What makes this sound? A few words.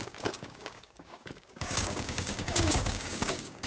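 machine gun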